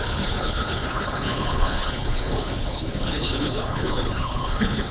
馬祖天后宮, Nangan Township - In the temple
Birds singing, In the temple